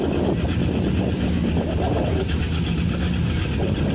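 Car engine idling steadily at a drag-strip start line, a low even tone with no revving or launch.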